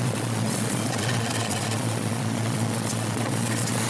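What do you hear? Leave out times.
Graphite pencil scratching faintly on drawing paper in short runs of sketching and shading strokes, over a steady low hum.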